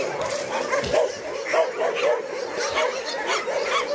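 Many shelter dogs barking and yelping at once, their calls overlapping into an unbroken chorus.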